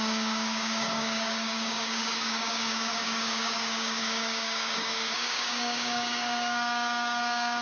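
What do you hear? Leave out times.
Electric random orbital sander running steadily on aluminium spar pieces, sanding two cut ends flush.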